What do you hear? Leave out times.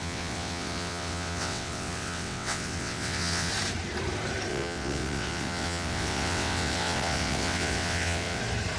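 Street traffic ambience: a steady rumble of passing vehicles and engines, with crows cawing.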